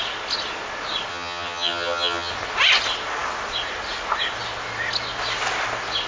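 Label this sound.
bird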